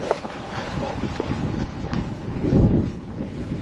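Wind buffeting the camera microphone while walking, swelling into a stronger gust near the end.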